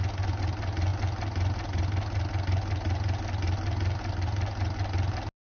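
Ford Model A four-cylinder flathead engine of a homemade tractor, idling steadily. It cuts off suddenly near the end.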